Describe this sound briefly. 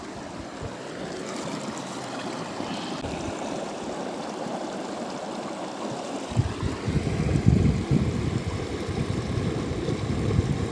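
Rain-swollen stream of muddy water rushing over a rock slab: a steady rush of water whose tone changes abruptly a few times.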